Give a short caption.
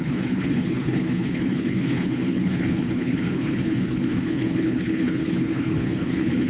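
Steady cabin noise of a Boeing 787-8 airliner taxiing, its GEnx-1B turbofans at low thrust: an even hum with several steady low tones.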